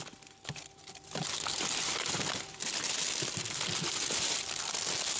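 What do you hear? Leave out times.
Paper bags and plastic food packaging rustling and crinkling as discarded groceries are rummaged through and shifted around in a dumpster, in irregular bursts.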